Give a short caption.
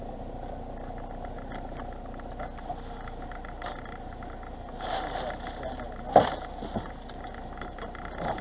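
Boat engine running steadily.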